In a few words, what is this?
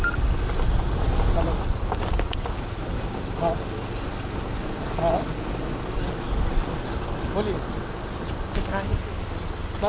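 motorcycle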